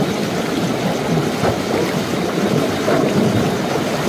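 Water flowing steadily, a continuous stream-like rush with some trickling.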